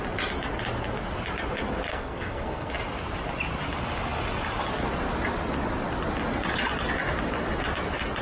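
Steady road and wind rumble of a moving bicycle, with scattered sharp rattling clicks in clusters about half a second in and again near the end.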